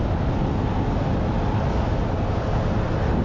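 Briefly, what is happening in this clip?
Steady wind rushing over the microphone of a scooter rider's POV camera, with the scooter's engine and tyre noise running underneath.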